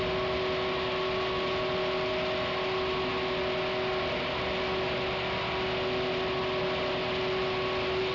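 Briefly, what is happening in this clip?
Mercedes 1.6-litre turbocharged V6 hybrid Formula 1 power unit running during its warm-up, held at a steady fast idle.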